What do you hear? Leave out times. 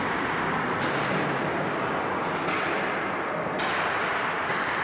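Ice hockey play on a rink: skates scraping and carving the ice in rushes of hiss, with a few sharp clacks of sticks and puck.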